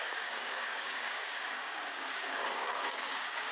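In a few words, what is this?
model train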